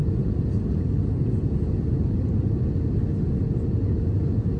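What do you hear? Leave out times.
Airbus A320 cabin noise from a window seat over the wing during the descent.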